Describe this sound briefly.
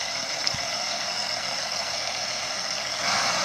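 A 1977 International 986 tractor's six-cylinder turbo diesel engine running steadily.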